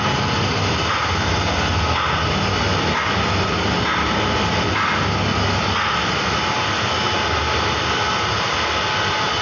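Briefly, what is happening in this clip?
Electric rotary car polisher running steadily, its spinning pad working over a car's painted door panel.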